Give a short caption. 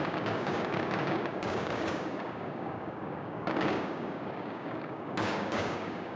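Aerial fireworks bursting.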